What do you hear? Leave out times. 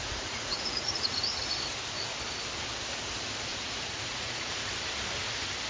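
Steady rushing of a waterfall.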